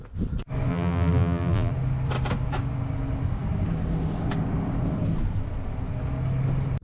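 New Holland T7 tractor engine running steadily as it drives along a farm track towing a spreader, heard from inside the cab, with a few short knocks and rattles over the drone.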